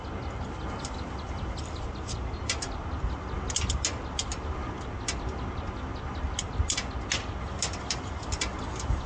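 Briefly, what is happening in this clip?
Wood fire crackling in the firebox of a Pomoly Dweller Max 2.0 tent stove on its first burn, irregular sharp pops and snaps.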